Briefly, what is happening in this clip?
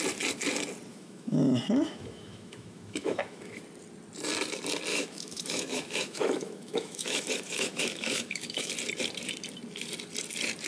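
Lemon halves being twisted back and forth on a hand citrus juicer.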